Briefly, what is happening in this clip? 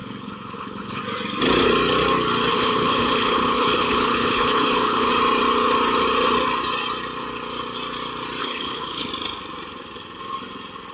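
Small engine of a 7 hp rotary tiller (power weeder) running under load, rising and falling in loudness as it is revved up and eased off, with some rattle.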